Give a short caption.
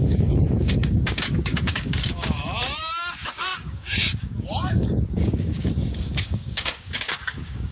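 Skateboard wheels rumbling over concrete, broken by sharp clacks of the board's tail and deck hitting the ground as tricks are popped and landed.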